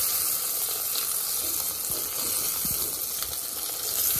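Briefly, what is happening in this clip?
Mushrooms frying in butter in a nonstick pan.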